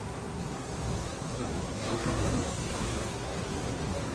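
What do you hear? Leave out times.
Heavy surf at a king tide breaking and washing against a concrete seawall, a continuous wash of waves with repeated surges as each one crashes in.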